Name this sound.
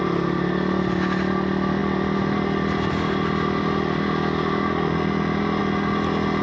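motorcycle engine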